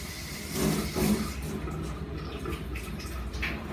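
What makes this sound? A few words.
water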